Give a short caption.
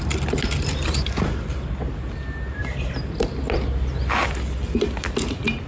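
Hand grease gun being worked on a wing mower's grease fittings: scattered metallic clicks and clacks of the gun and its coupler.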